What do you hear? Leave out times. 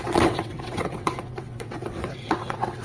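Cardboard retail box being opened and a white plastic power strip slid out and handled: irregular scraping, rustling and knocks of cardboard and plastic. A faint steady low hum runs underneath.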